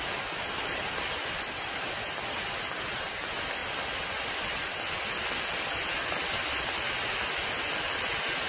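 Steady, even hiss with no distinct sounds in it, apart from one faint tick near the end.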